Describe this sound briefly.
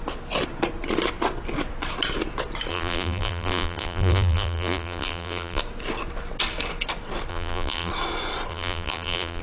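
Close-miked eating: crunching bites and chewing of chonggak (young radish) kimchi, with short, sharp crunches throughout.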